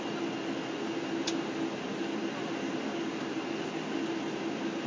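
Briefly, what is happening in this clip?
Cabin noise of a Boeing 747-8i taxiing: its GEnx engines running at low taxi thrust with a steady hum, mixed with the rush of cabin air-conditioning.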